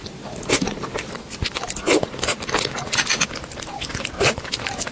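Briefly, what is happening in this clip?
Close-miked ASMR eating: a person biting and chewing food, with many irregular crunches and wet clicks.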